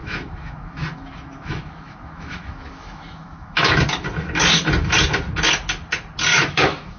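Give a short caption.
Hand ratchet clicking in quick runs as it turns the bolts of a car's B-pillar seatbelt mount.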